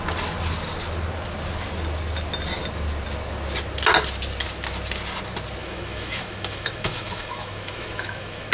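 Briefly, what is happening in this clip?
Kitchen knife dicing scallions on a plastic cutting board.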